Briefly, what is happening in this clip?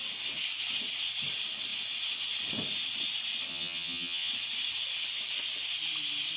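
Steady hiss of cooking on a gas stove, with a few short knocks of a wooden spoon against an aluminium pot.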